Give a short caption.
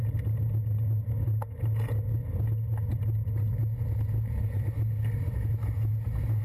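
Steady low rumble of road vibration and wind through a handlebar-mounted camera as a bicycle rides over wet city pavement.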